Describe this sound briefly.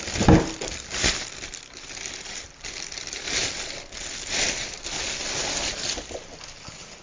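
Plastic wrapping bag crinkling and rustling as it is handled and pulled off a packed item, with a few sharp knocks in between.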